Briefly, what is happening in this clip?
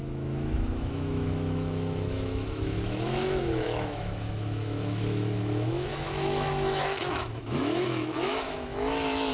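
Formula Offroad unlimited-class buggy's engine revving hard, its pitch sweeping up and down again and again as the wheels spin on a steep, loose hillside.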